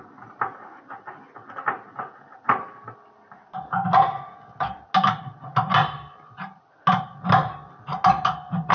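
Metal tools and brass fittings clinking and scraping as a safety group is screwed onto the water heater's cold inlet and tightened with a spanner. Many of the knocks ring briefly, and they come thickest in the second half.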